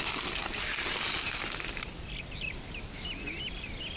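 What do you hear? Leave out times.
Woven polypropylene sack rustling and crinkling as it is shaken out and spread on the ground.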